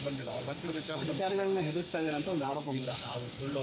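A man speaking in a steady run of statements into news microphones, over a faint steady hiss.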